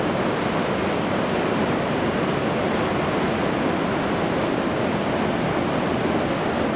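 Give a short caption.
Iguazu Falls: the steady, even rush of many large cascades of water pouring down the cliffs.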